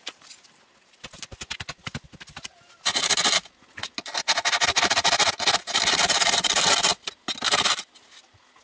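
A machete blade sawing back and forth across a green bamboo pole in quick rasping strokes: a lighter run about half a second in, then louder, denser strokes from about two and a half seconds in until shortly before the end.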